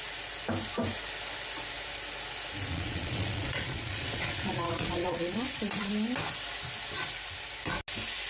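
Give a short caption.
Shrimp sizzling as they sauté in hot oil in a nonstick frying pan: a steady frying hiss.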